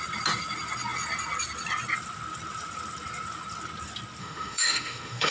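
Cornstarch slurry poured from a small cup into a pan of onion and oyster-sauce gravy: a short splash about four and a half seconds in, then a louder splash just before the end. Under it runs a faint steady high tone.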